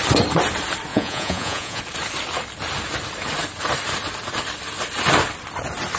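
Packaging being handled: a cardboard box flap and bubble wrap rustling and crinkling as a new piston is unwrapped by hand, with a few sharper clicks and knocks. The rustling dies away near the end.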